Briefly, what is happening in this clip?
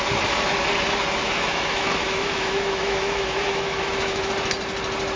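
Mercedes-Benz Tourismo coach's diesel engine idling close by.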